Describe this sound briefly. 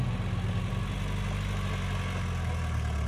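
Bulldozer's diesel engine running while pushing sand.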